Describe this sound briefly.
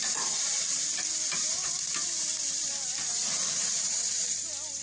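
Chicken sizzling on a barbecue grill, a steady hiss, with a few sharp clicks of metal tongs on the grate as the pieces are turned.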